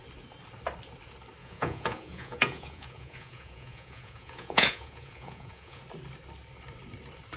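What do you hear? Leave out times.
A wooden spatula stirs lamb and vegetables in a large stone-coated pan.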